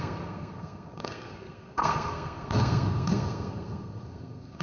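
A basketball bouncing on a hardwood gym floor: about five separate thuds, each dying away with echo in the big hall.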